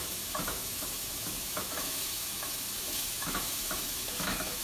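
Chopped onions sizzling in plenty of hot vegetable oil in a white enamelled pan, softening without browning. A wooden spoon scrapes across the pan's bottom now and then as they are stirred.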